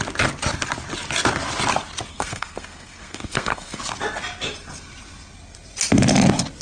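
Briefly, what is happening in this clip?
A clear plastic blister pack being pulled open by hand, crackling and crinkling with many sharp snaps and clicks.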